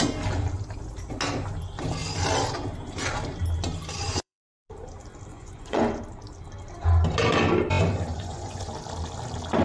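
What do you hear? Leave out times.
Cookware clatter.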